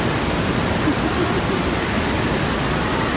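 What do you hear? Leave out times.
Steady, loud rush of water pouring out of a raft water slide into its splash-down pool.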